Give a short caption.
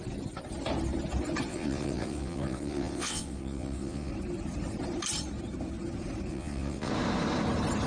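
Mobile crane truck diesel engines running.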